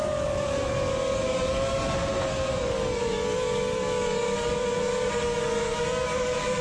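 FPV quad's T-Motor Velox 1950 kV brushless motors on 6S spinning Ethix P3 props, giving a steady high whine; the pitch sags a little about two and a half seconds in and then climbs back slightly as the throttle changes.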